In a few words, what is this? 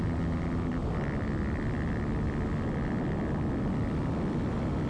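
motorcycle engine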